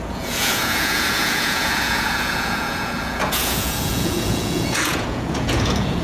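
Kintetsu trains at a station platform: a long hiss about half a second in that cuts off sharply, then a few sharp clanks, over the low rumble of the trains.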